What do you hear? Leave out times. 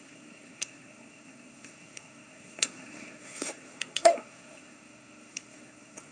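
Steel parts of an SMK QB78DL air rifle clicking and clinking against each other as they are handled and fitted together. The sounds are scattered sharp clicks and taps, a few with a short metallic ring.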